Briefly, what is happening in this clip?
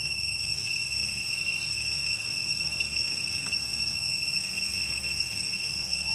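Steady, high-pitched insect chorus ringing without a break, over a faint low rumble.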